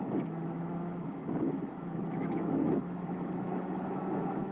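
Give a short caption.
Car engine and tyre noise heard from inside the cabin while driving, a steady engine hum with the car pulling uphill on a few extra revs. A few faint short clicks come through now and then.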